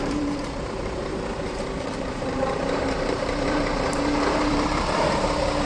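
Scania truck's diesel engine running at low revs as the truck rolls slowly closer, its steady hum getting gradually louder.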